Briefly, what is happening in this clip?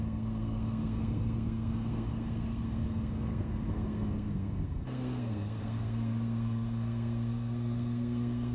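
Car engine droning steadily while driving, with road and tyre noise.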